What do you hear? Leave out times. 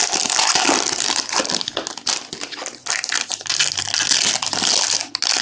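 Foil wrappers of Bowman's Best baseball card packs crinkling as the packs are torn open and handled, in irregular bursts with short pauses.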